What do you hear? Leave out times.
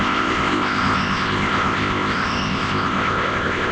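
Honda CRF250L single-cylinder four-stroke engine at steady cruising speed on asphalt, mixed with rushing wind on an action camera's microphone.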